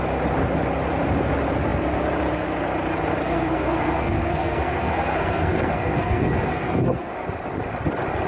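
A small vehicle's engine running steadily with road noise while it moves along a dirt road, with one brief louder bump a little after six and a half seconds in.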